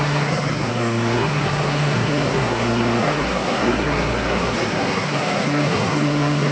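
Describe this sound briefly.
Small gasoline engine of a cart-mounted pressure washer running steadily under load, with the hiss of its high-pressure water spray hitting wet concrete.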